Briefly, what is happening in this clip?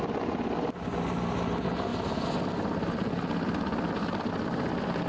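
Air Force military helicopter hovering low over the river, its rotor and turbine running steadily.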